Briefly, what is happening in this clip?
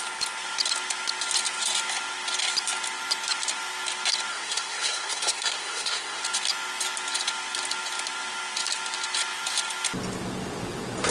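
Many small irregular clicks and taps as small rollers are picked up and set one by one into a 3D-printed roller-bearing race, in alternating directions, over a faint steady whine.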